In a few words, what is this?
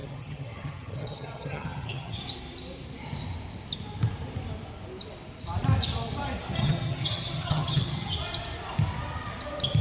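basketball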